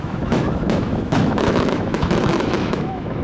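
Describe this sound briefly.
Fireworks display: aerial shells bursting one after another, a quick succession of sharp bangs and crackles over a continuous low rumble.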